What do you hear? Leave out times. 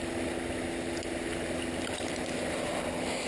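Steady rush of flowing creek water.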